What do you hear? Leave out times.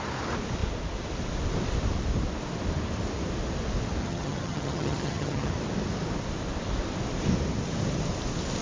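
Ocean surf breaking and washing in a steady wash of noise, with wind blowing on the microphone.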